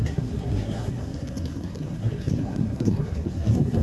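Wind buffeting the phone's microphone in gusts, a heavy low rumble that rises and falls.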